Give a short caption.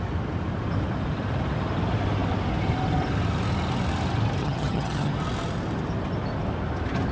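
Street traffic: small motor vehicles such as motorcycles and motorized tricycles running and passing, a steady low engine rumble with a few light clicks and rattles.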